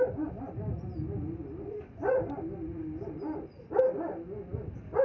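Dog barking during bite-roll training: four loud barks, each drawn out into a longer, wavering tone.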